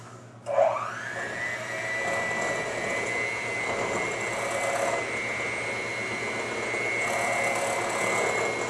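Electric hand mixer beating batter in a bowl. At the start its motor winds down as it is switched off. About half a second in it is switched back on, its whine rising quickly in pitch, and it then runs steadily.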